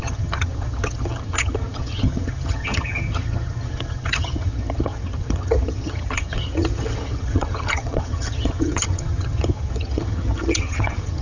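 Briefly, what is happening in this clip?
A person eating rice and fish curry by hand, heard close up: chewing and mouth clicks, with fingers working the food on a steel plate. A low steady rumble runs underneath.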